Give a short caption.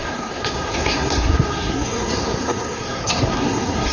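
Bolivian squirrel monkeys moving through the forest canopy: scattered snaps and rustles of branches and leaves, with a few short high chirps.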